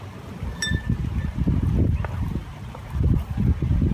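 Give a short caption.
Wind buffeting the microphone.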